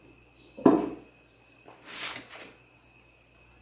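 A single sharp knock about a second in, as a plastic cake turntable is set down on the worktop. A softer scrape follows as the aluminium cake pan is set onto it.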